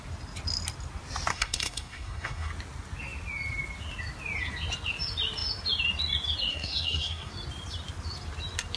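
A small songbird singing a run of quick, varied chirping notes for about five seconds, starting about two and a half seconds in, over faint background hum, with a few light clicks and taps.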